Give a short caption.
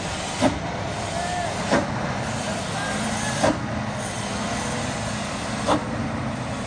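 Heavily loaded truck rolling backward down a steep grade over a steady engine and tyre rumble.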